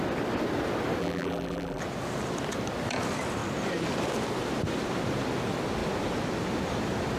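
Steady wind noise over rippling pond water, with a few small clicks of rod and reel handling and one sharp knock about four and a half seconds in as the rod is lifted into a fish.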